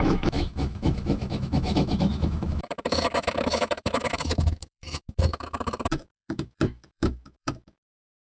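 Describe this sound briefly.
Knife point scratching and picking at worn leather on an old sheath, in short clips broken by abrupt cuts to silence. Later a steady hissing scrape with a wavering whine as the blade works at a rusty metal snap fastener.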